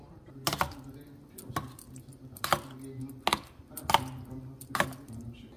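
Metal spoon clinking against a stainless steel bowl while stirring water into curd rice: about six sharp clicks, roughly one a second, over a faint steady low hum.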